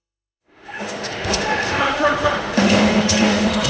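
Silent at first, then televised basketball game sound fades in under a second in: a ball dribbling on the hardwood court, with crowd noise and indistinct voices in the arena.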